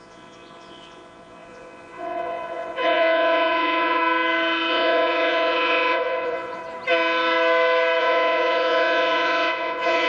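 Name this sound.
train horn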